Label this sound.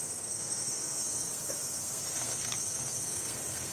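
insects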